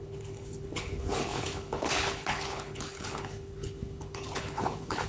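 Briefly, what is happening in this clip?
Handling noise from a Tommy Hilfiger fabric crossbody bag being turned over and opened.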